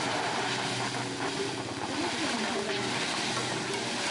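An engine running steadily, with voices in the background.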